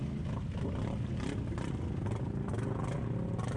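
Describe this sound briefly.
ATV engine revving and held at high revs as the quad spins its mud tyres while bogged in deep mud, with mud and water slapping and clattering against the machine.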